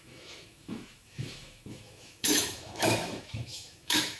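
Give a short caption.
Kitchen handling noises: several short, sharp knocks and clatters as pots and utensils are moved about.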